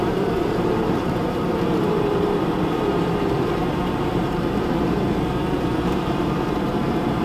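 Honey bees humming inside the hive, a steady colony drone with a faint wavering tone, heard from among the frames close to the bees.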